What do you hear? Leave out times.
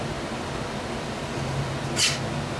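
Six sharp metallic clicks and snaps, unevenly spaced, from a red-handled plier-type tool gripping and working a brass plumbing fitting on a whole-house filter housing. A steady low hum runs underneath.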